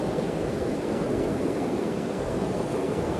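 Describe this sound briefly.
Steady rolling noise of a long freight train of tank wagons passing, its wheels running on the rails.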